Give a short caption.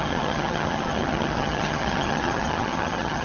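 Diesel passenger train approaching and running past along the rails.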